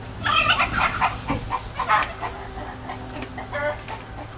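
Farm-animal calls: a quick run of short pitched calls starting about half a second in, then a few more spaced out, one near the end.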